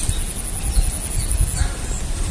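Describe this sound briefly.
Outdoor ambience: a steady high-pitched whine, a few faint short chirps, and a low rumble.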